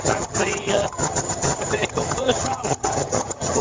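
A man talking close to the microphone over steady stadium crowd noise.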